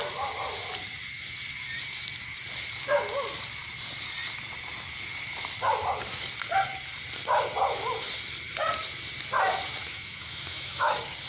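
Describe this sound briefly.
Night field ambience: a steady, high-pitched chorus of insects, with many short, lower calls scattered through it.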